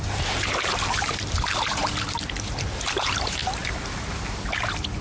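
Water splashing and trickling in short, irregular bursts, with the clearest splashes about a second in, around three seconds and near the end.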